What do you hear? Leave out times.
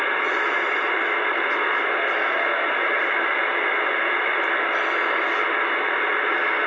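Steady hiss of static from a CB radio receiver tuned to AM channel 28, with no signal standing out of the noise.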